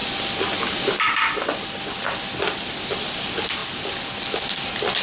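Squid tentacles sizzling on a tabletop grill: a steady hiss with scattered small pops and clicks, a few louder ones about a second in.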